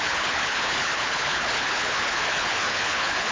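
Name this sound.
applause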